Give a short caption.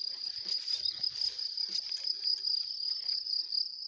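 Crickets chirring steadily in a rapid, high, pulsing trill, with faint low rustling beneath.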